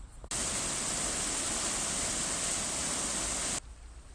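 Loud, steady rushing of water, cutting in abruptly about half a second in and stopping just as sharply near the end.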